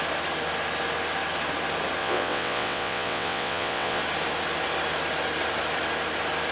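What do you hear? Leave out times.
Bucket wheel excavator running steadily: a constant machine drone with several held tones and an even mechanical noise that does not change in level.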